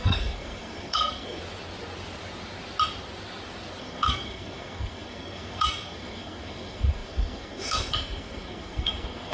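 A metal spoon clinking against hard containers while seasonings for som tam are spooned into a clay mortar: about ten sharp, ringing chinks at irregular intervals, the loudest around the middle, with a few soft knocks among them.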